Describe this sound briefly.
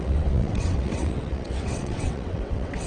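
Spinning reel being cranked to retrieve a lure, its gears and line roller giving light ticking and rubbing, with a steady low rushing underneath.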